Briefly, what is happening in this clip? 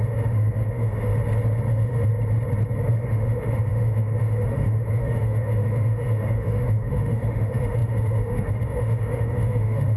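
Steady, loud rumble and hum of wind and road vibration picked up by a GoPro Hero 2 in its waterproof housing on a bicycle's handlebars while riding on wet pavement.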